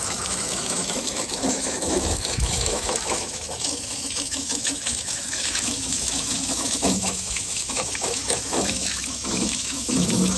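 Water from a garden hose spraying against a vehicle's body, window and rubber spare tyre: a steady splashing rush of water that swells and dips as the jet moves.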